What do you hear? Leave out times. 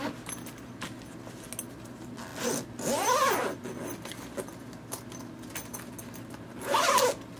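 Zippers on a Dakine Mission Photo 25L backpack's pouches being drawn.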